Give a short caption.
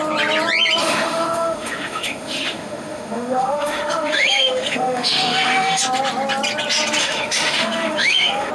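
Male English budgerigar warbling: a long, rambling chatter of wavering whistles, chirps, clicks and squawks.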